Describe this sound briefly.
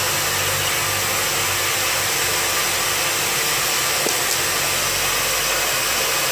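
Steady hiss of even background noise.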